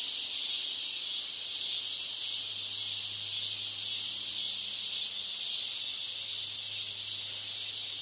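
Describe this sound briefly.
Cicada singing.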